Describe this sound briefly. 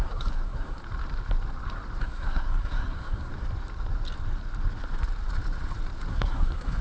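Rumble and rattle of a mountain bike ridden over a rough, partly frozen forest trail, with heavy wind buffeting on the action camera's microphone. A few sharp knocks from the bike jolting over bumps.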